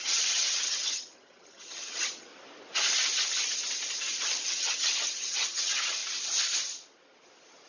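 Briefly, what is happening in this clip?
Compressed-air blow gun hissing as it blows dust out of a lawn tractor's paper air filter cartridge. It comes in a few short blasts.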